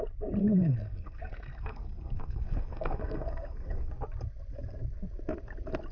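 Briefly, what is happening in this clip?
Water gurgling and rushing around the microphone, muffled and low as on an underwater camera.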